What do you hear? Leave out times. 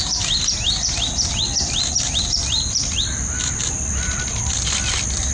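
Birds calling over a steady high-pitched insect drone.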